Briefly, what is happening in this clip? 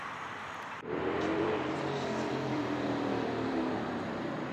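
Downtown city street noise: steady road traffic and passing vehicles.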